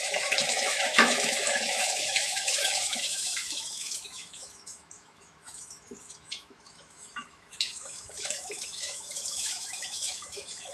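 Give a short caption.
Thick sauce simmering in a wok, bubbling and popping unevenly.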